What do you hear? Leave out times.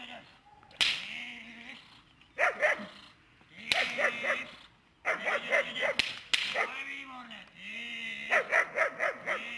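German Shepherd dog barking in repeated bursts of several quick barks, with high, wavering whines between the bursts.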